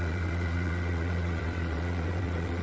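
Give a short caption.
Steady drone of the Antonov An-24B's twin turboprop engines and propellers in flight, heard inside the passenger cabin.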